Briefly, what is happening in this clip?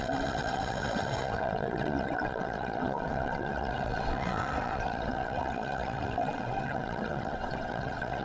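Scuba diver breathing through a regulator underwater.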